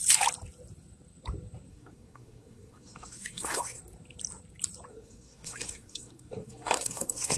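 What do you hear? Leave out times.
River water sloshing and splashing in a plastic gold pan as it is dipped and swirled for gold panning, with drips between. The sound comes in irregular bursts.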